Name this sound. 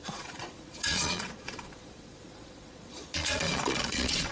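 dog claws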